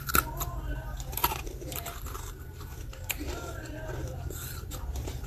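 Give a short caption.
Close-miked biting and chewing of a chunk of red brick.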